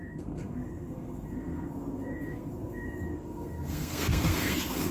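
Gondola cabin of a cable car in motion: a steady low rumble. Near the end a hiss sets in and a single heavy thump sounds.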